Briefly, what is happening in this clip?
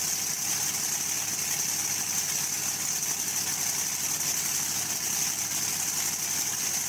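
Exposed, blower-topped engine of a hot rod pickup running loudly, revved by hand at the throttle.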